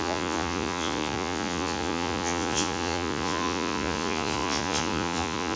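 Steady low room noise with a few faint, short clicks.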